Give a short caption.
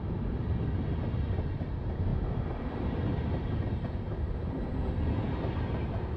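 A train passing close by on the rails.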